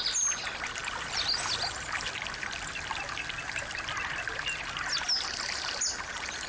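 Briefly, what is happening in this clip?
Small songbirds singing.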